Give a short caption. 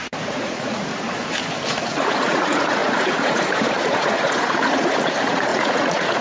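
A shallow rocky stream running steadily.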